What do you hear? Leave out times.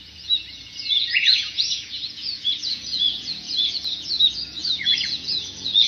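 Birds chirping in a dense chorus.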